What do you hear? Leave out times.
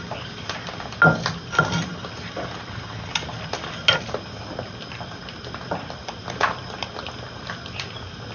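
Wooden pestle pounding and grinding in an earthenware mortar, making a sauce: irregular knocks.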